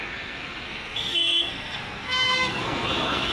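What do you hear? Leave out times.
Road traffic of cars and motor scooters passing close by.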